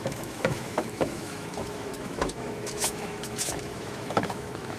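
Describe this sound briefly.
Steady drone of a distant speedboat's engine.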